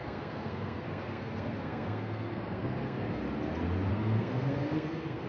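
City street ambience with a motor vehicle's engine nearby, its pitch rising and loudest about three and a half seconds in.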